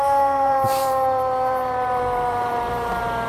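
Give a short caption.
Fire engine siren sounding one long tone that slides slowly down in pitch, over the low rumble of the engine's motor.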